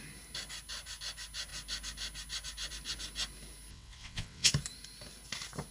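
Nuvo glitter marker nib scribbling back and forth on paper, quick scratchy strokes about five a second, then a single sharp click a little under four and a half seconds in.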